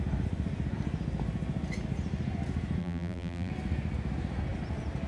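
Steady low rumble of street traffic with motorbike engines.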